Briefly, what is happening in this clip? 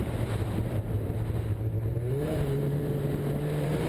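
Ski-Doo snowmobile engine running under throttle over a steady rush of noise.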